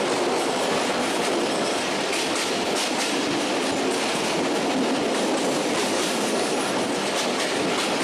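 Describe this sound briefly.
Betna Express passenger train running along the track, heard from aboard: a steady, loud running noise with irregular wheel clicks over the rails.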